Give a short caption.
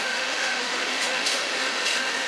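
Freight cars of a long manifest train rolling past at speed: a steady rush and clatter of steel wheels on the rails, with a thin steady whine above it.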